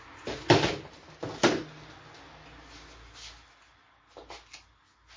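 Knocks and clunks of objects being handled: a pair about half a second in and another pair about one and a half seconds in, over a low hum that stops about three and a half seconds in, then a few fainter knocks near the end.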